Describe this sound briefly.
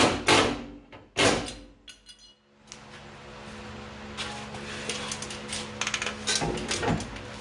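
Pneumatic air chisel hammering in short, sharp bursts against the sheet steel of a 1978 Ford F-150 cab corner, peeling out rusted metal.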